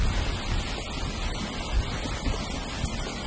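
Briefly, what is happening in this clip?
Steady rain falling.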